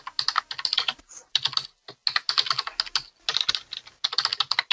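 Computer keyboard being typed on: quick runs of key clicks, broken by short pauses about two seconds in and again a little after three seconds.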